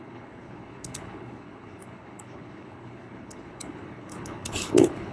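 Keystrokes on a computer keyboard: scattered single key clicks a second or so apart, then a quicker, louder run of presses about four and a half seconds in, over a faint steady hiss.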